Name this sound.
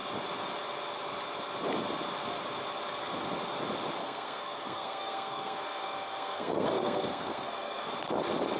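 soil rustling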